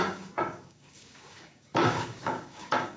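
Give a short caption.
Kitchen utensils clattering: a wooden rolling pin set down and a frying pan handled on a gas stove, as a string of sharp knocks.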